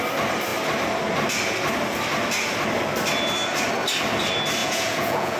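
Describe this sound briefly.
Steady rumble of workshop machinery around a hydraulic press brake.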